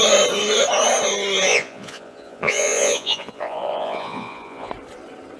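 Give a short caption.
A young wild pig squealing in distress in a leopard's jaws.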